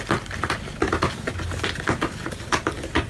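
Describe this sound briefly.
Kittens' claws scratching and scrabbling on a corrugated-cardboard scratcher as they wrestle.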